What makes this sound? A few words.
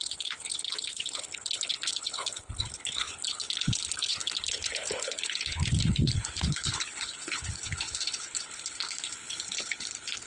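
rain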